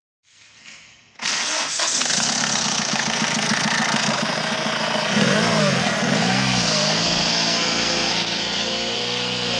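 A 2015 Hyundai iLoad 2.5-litre four-cylinder common-rail turbodiesel starts about a second in and settles into a steady idle. It is revved briefly twice, the pitch rising and falling each time, then returns to idle. The engine is running as it should on an engine test.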